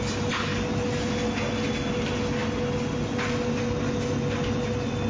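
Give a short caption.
Speed Queen front-loading washer tumbling a load of laundry in its drum: a steady hum and rumble with irregular knocks and clicks as the laundry drops against the drum.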